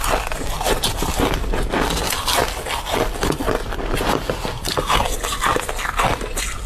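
Crushed ice being chewed close to a lapel microphone: a fast, irregular run of crisp crunches.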